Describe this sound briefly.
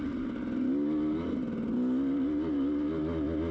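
Dirt bike engine running under load on a rocky trail, its pitch rising and falling constantly as the throttle is opened and eased.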